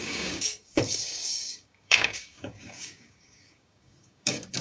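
Handling noise from metal bar clamps and wooden pieces on a workbench: a rustle, then a few sharp knocks and clicks, a short lull, and a quick run of clicks near the end as a clamp is set on the glued-up box.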